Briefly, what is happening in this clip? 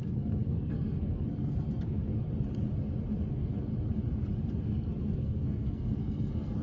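Steady low rumble inside a jet airliner's cabin as it taxis on the ground, with the engines at idle and the wheels rolling over the taxiway.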